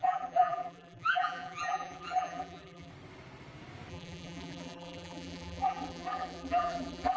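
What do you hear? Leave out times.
Mastiff puppies yipping and barking in short, high-pitched calls that come in clusters.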